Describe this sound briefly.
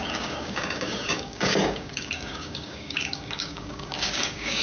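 Close-miked eating of creamy fettuccine carbonara: wet slurping as the pasta strands are sucked in, and chewing, in irregular bursts with a few louder slurps.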